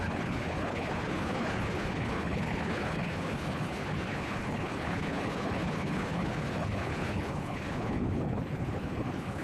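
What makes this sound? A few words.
wind and rain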